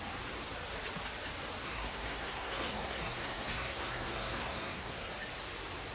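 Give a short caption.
Crickets chirring in a steady, high, even drone.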